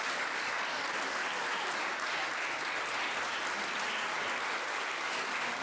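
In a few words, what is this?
applause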